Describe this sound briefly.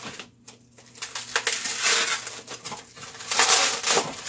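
Plastic packaging rustling and crinkling as it is cut open and pulled off fish at a stainless steel sink, with knocks and clatters of dishware.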